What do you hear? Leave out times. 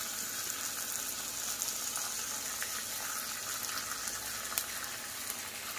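Raw bacon strips sizzling on a hot Blackstone griddle turned up high.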